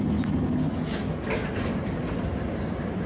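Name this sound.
streetcar door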